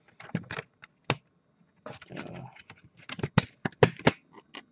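Clear plastic clamshell case of a computer memory stick being handled and pried open: a run of sharp plastic clicks and snaps, with a brief rustle about two seconds in.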